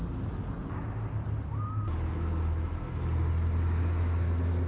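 A motor vehicle engine running close by, a low steady rumble over street traffic noise, growing louder about three seconds in.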